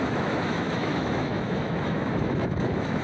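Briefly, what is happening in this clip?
Wind rushing hard over the microphone of a front-row rider's camera on a Bolliger & Mabillard steel wing coaster at speed.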